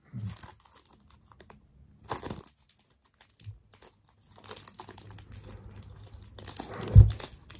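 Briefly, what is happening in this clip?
Packaging of a false-nail set being opened by hand.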